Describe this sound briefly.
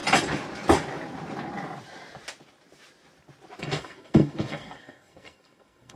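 Handling and movement noises from a person.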